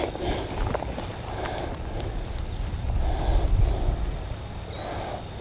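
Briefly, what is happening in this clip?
Insects buzzing in a steady high drone over a low, uneven rumble of wind on the microphone, with a few faint clicks and scuffs.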